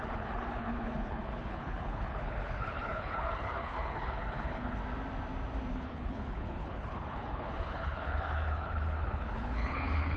Berlin, Littenstr., courtyard
Berlin, Littenstr. courtyard, sounds and echos of the christmas fun fair vis-a-vis.
(tech note: SD702, NT1a A-B 60cm)
Berlin, Germany, 22 December 2011